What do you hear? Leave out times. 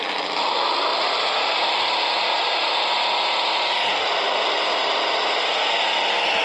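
Small 1/18-scale RC crawler's electric motor and gearbox whirring as it climbs over LiPo battery packs, the pitch rising and falling with the throttle.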